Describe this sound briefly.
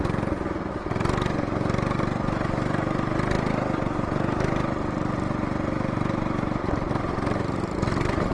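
Trailmaster MB200 minibike's small single-cylinder four-stroke engine running steadily as it rides along, with scattered clicks and knocks.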